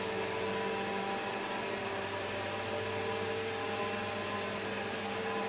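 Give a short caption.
2005 Bissell Bagless (6579-1) upright vacuum cleaner running at a steady pitch while it is pushed over carpet: a motor hum and whine over a rushing hiss.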